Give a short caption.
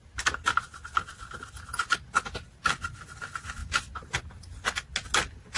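Scattered clicks, taps and scrapes of hands taking apart a three-prong power cord plug, handling its plastic housing and the cord's wires.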